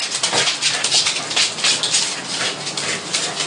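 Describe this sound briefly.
Two Pembroke Welsh corgis play-fighting.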